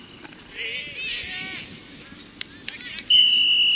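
High-pitched shouts from players on the pitch, then a referee's whistle blown in one steady blast of about a second near the end, the loudest sound, stopping play.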